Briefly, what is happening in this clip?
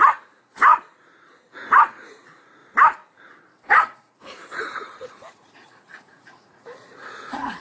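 Small black-and-white dog barking in play at a rabbit.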